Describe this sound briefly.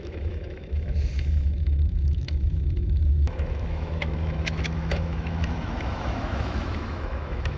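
Wind buffeting the microphone of a bicycle-mounted camera on a moving road bike: a low rumble that surges in gusts, with scattered small clicks.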